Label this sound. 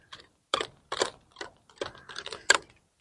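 fishing line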